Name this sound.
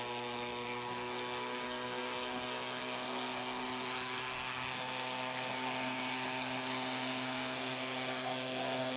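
water pump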